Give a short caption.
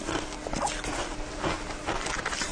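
Biting and chewing blocks of compressed shaved ice coated in matcha powder: a dense run of crisp crunches and crackles as the ice breaks between the teeth. A steady low hum runs underneath.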